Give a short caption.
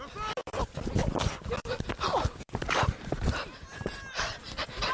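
Players calling and shouting to each other across a grass football pitch during play, with scattered short thumps.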